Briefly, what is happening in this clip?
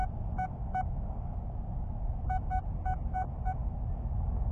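Nokta Makro Anfibio Multi metal detector giving short, repeated beeps as its coil sweeps over a buried metal target. The beeps come in three runs.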